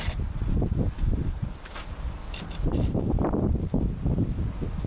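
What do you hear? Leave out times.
Bricklaying work: scattered knocks and clicks of bricks being set and a steel trowel tapping and scraping, over an uneven low rumble.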